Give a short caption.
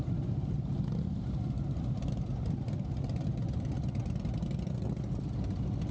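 Motorcycle engine running with a steady low rumble, with other motorcycles close by.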